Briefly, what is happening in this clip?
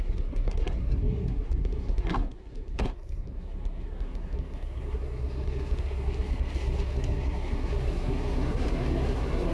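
Old front-loader tractor's engine running under load as the loader tries to lift a car chained to it.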